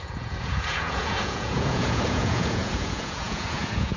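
Subaru Forester's flat-four engine running as the SUV drives past close over gravel, tyres crunching on the stones, growing louder over the first two seconds and then easing.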